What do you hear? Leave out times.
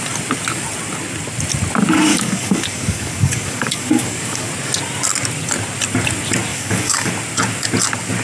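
Close-up eating sounds: crisp bites and chewing of juicy star fruit and raw green chillies, with irregular clicks and short crunchy bursts.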